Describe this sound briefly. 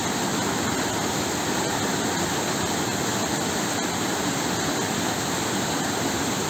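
Small mountain waterfall cascading over rocks: a steady rush of water.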